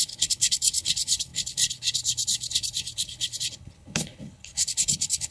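Scratch-off lottery ticket being scratched, quick even rasping strokes across the coating. The strokes stop briefly about three and a half seconds in, with one light knock, then start again.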